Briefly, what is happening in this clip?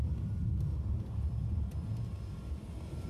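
Floatplane engine and propeller running steadily as the plane moves across the water, heard from inside the cabin.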